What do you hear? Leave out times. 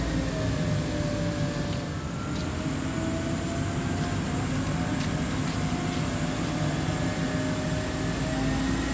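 Heavy diesel machinery running steadily: a constant hum with several engine tones that drift slowly up and down in pitch.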